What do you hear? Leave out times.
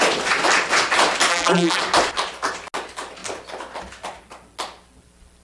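A congregation clapping.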